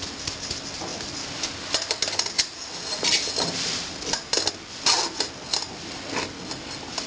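A metal spoon scraping and pushing finely ground corn through a stainless steel wire-mesh sieve to sift it: gritty scrapes and light irregular ticks against the mesh, coming more often in the second half.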